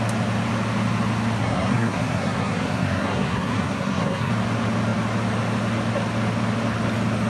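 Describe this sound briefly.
Steady hum of a 25 kW air-cooled induction heating power source and its forging inductor running continuously: a low, double-toned hum over a steady rush of cooling-fan air.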